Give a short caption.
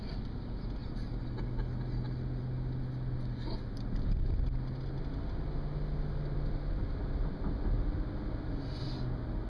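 Car driving on a highway, heard from inside the cabin: steady road and engine noise.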